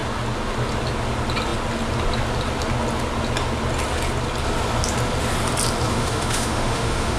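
Bite taken from a slice of vegetable pizza with a crisp crust and chewed, giving a few short crackles about five to six and a half seconds in. A steady hum and hiss runs underneath.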